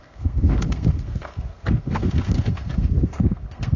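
Domestic pigeons cooing close by, with scattered clicks and knocks throughout.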